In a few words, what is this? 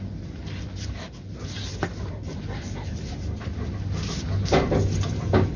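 dog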